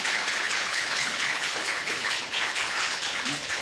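A congregation applauding: many people clapping their hands at a steady level, with a few voices among them.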